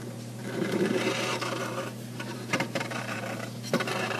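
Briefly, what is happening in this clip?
Small display turntable turning a toy car.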